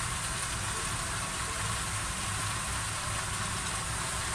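Stir-fried udon noodles and vegetables sizzling steadily in a frying pan.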